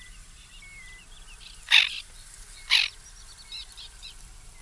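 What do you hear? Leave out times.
White-winged terns calling.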